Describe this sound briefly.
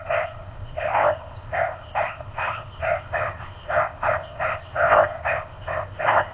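Beagles giving tongue while running a track in brush: quick runs of high yipping barks.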